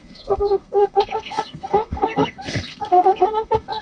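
Chickens clucking in quick runs of short calls, with high thin peeps among them.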